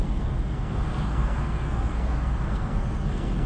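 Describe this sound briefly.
Steady low rumble of a car driving on a city road: engine, tyre and road noise from the recording vehicle.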